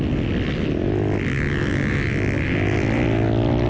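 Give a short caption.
Pit bike's small single-cylinder engine ridden hard at race pace, its pitch repeatedly rising and falling as the throttle is worked through the corners and straights, with other pit bikes' engines close by.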